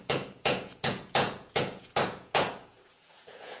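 Seven sharp knocks in an even rhythm, a little under three a second, each with a short ringing decay, then stopping about two and a half seconds in.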